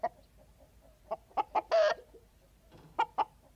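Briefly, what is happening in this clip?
Domestic hens cackling.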